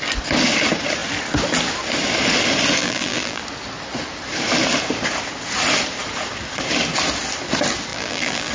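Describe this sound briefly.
Footsteps crunching and rustling through dry leaves and twigs, with scattered sharp clicks and knocks.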